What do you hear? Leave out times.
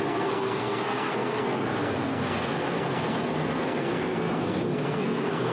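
A field of B-Modified dirt track race cars running hard at racing speed, their V8 engines overlapping in a loud, continuous din, with many engine notes rising and falling in pitch as the cars accelerate and lift.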